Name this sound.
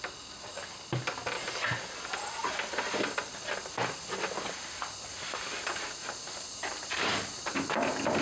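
wooden boards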